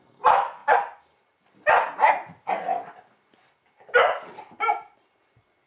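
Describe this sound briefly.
Fila Brasileiro puppies barking in play.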